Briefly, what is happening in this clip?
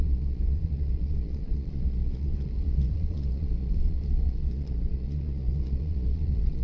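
Cabin noise of an Airbus A320 taxiing, heard from a window seat: a steady low rumble from the idling jet engines and the wheels rolling on the taxiway, with a faint steady hum.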